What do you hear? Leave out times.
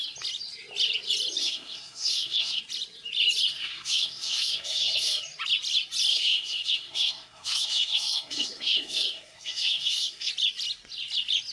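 Many small birds chirping rapidly and without pause, a dense, high-pitched chatter.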